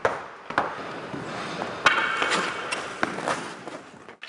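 Ice hockey skates and stick: a run of sharp clacks and knocks, then skate blades scraping across the ice with more clacks of the stick. About four and a half seconds in it cuts off abruptly to a steady hiss.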